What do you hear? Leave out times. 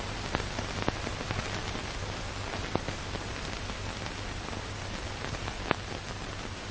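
Steady hiss with scattered clicks and pops over a low hum: the surface noise of an old film transfer with no recorded sound.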